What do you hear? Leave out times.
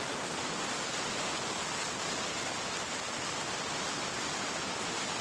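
Wind rushing over the microphone with road noise from a vehicle moving at speed.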